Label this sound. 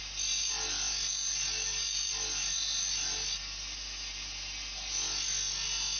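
buffing wheel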